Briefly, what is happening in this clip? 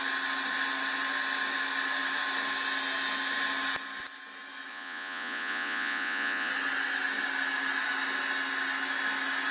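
A motor-driven fan whirring steadily with a constant hum.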